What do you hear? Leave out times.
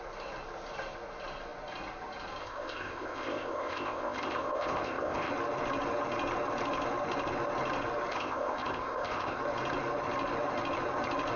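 Innofood KT7600 stand mixer running at speed 6, its motor whirring steadily while the beater creams butter and sugar in the bowl.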